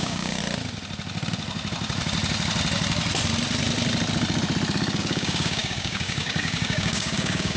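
Vintage trial motorcycle engine running at low revs, its revs rising and falling with the throttle as the bike is ridden slowly over rough ground.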